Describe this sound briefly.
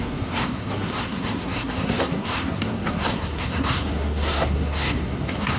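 Oil paint being worked onto a canvas with a small painting tool.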